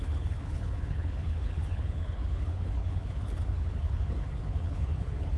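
Motor vehicle travelling on a road: a steady low rumble of engine and road noise.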